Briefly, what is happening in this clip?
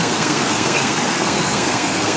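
Small waterfall pouring steadily over rocks into a shallow stream.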